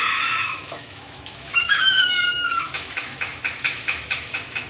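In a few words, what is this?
animal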